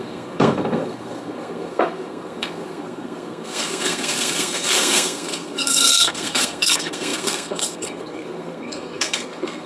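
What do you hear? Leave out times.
Kitchen handling sounds at a chest freezer: scattered clicks, rustling and a few light clinks as things are moved about inside it and a bottle is handled.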